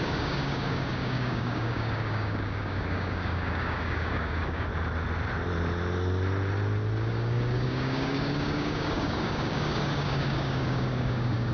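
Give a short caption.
Suzuki Bandit's inline-four engine running on the move.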